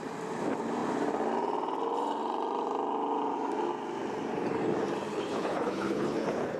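A car engine running loudly close by, its exhaust note building about half a second in and swelling and easing over the next few seconds.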